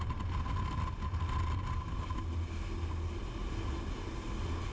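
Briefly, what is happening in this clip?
Jet boat's engines running steadily under way, a low drone with the rush of water along the hull.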